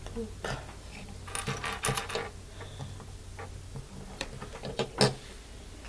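Small Lego plastic pieces clicking and tapping against each other and on a wooden tabletop as they are handled, in faint scattered clicks with a busier cluster about one and a half seconds in and another about four and a half seconds in.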